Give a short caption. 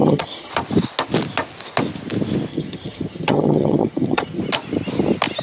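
Wooden mallet striking the wooden poles of a rice-drying rack.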